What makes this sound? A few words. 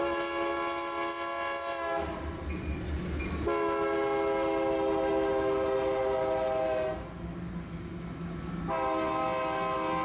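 train horn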